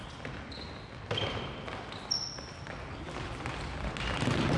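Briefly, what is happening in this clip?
Futsal ball being kicked and bouncing on a wooden gym floor, a series of sharp thuds, with several short, high squeaks of players' indoor shoes on the court.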